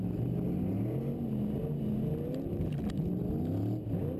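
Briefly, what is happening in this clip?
Ute engine heard from a camera on its bonnet, revving hard up and down again and again in quick rising and falling sweeps during stunt driving on grass.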